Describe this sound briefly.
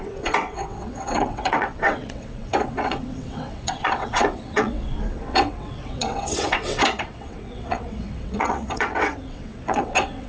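Steel combination wrench clinking and clicking on a bolt and the surrounding metal as the rear suspension linkage bolt of a dirt bike is tightened, in a run of short, irregular metallic clicks.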